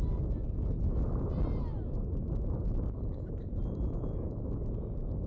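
Wind blowing across the microphone, a loud steady low rumble, with faint distant voices of players calling out, one call rising and falling about one and a half seconds in.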